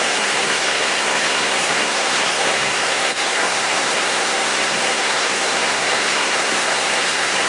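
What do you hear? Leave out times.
A light single-engine airplane's piston engine running steadily at low power, heard from inside the cabin.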